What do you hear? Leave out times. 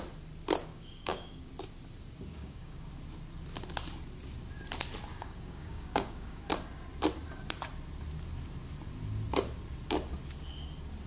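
Thick shampoo slime being stretched and squeezed by hand, giving sharp little clicks and pops as air pockets in it burst.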